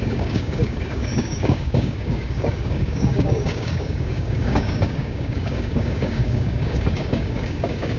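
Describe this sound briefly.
Train rolling along the track, heard from an open coach doorway.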